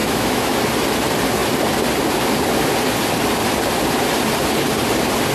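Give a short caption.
Running water rushing steadily, as from a stream or floodwater.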